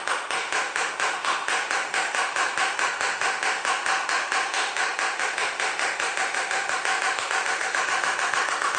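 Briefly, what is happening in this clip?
Metal spanner scraped rapidly back and forth across a smartphone's glass screen.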